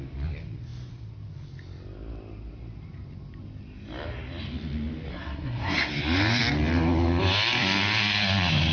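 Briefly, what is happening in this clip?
Off-road motorcycles riding a motocross track, their engines revving up and falling back again and again as they ride past.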